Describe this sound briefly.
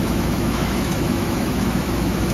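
Okamoto OGM12-20UB CNC universal cylindrical grinder running, its grinding wheel spinning against the work under a coolant stream: a steady hum and hiss.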